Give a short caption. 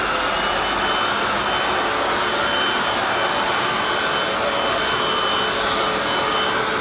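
Hoover FD22G cordless stick vacuum switched on with a click.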